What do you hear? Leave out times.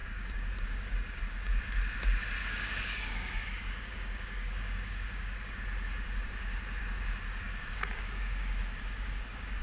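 Motorcycle engine idling steadily while stopped at a light.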